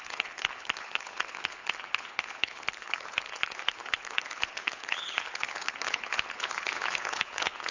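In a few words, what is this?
audience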